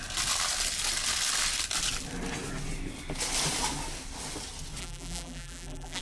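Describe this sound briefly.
Plastic trading-card pack wrappers crinkling and being torn open, in a few separate rustles.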